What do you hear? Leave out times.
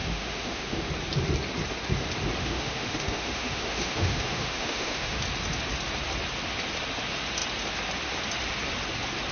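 Steady rain falling.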